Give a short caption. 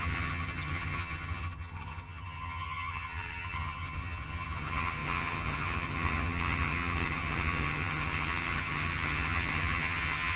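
BMW 135i's turbocharged straight-six engine and wind and road noise heard from inside the cabin at track speed.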